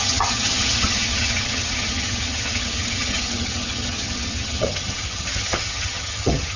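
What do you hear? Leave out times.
Chopped garlic, onion and ginger sizzling in hot oil in a nonstick wok while a wooden spoon stirs them.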